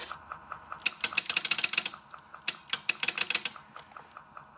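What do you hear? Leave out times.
Akai CR-80T 8-track deck's tape mechanism running with a rapid, steady ticking. Several bursts of quick, sharp mechanical clicks come as the track selector is worked. The play head is not stepping up and down between tracks, which the owner suspects is a jammed track-change mechanism.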